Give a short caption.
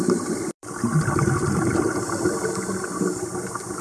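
Scuba diver's regulator heard underwater.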